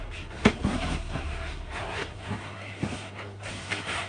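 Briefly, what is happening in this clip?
Cardboard box flaps and a styrofoam packing insert being handled: scraping, rubbing and short knocks as the packing is shifted and lifted out, over a steady low hum.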